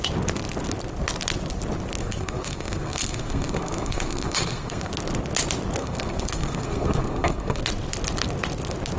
Dartington, Devon, UK - soundcamp2015dartington crackling fire
2 May 2015, 18:33